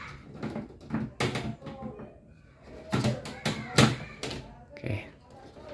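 Metal clicks and knocks from a cooker hood's carbon filter panel in its metal frame being slid back into the hood and pushed into place, about a dozen sharp clacks spread irregularly over a few seconds.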